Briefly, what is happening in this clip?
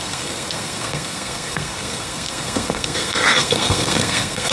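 Wild boar sow and piglets drinking and rooting in a muddy puddle.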